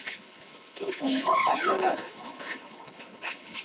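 Infant macaque giving one crying call about a second in, lasting about a second and falling in pitch.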